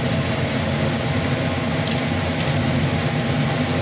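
Steady low kitchen hum with a few light clinks of a metal spoon as garam masala is sprinkled over the biryani layers.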